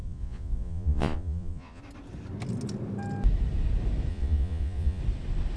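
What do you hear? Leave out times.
Toyota Sequoia SUV being driven off.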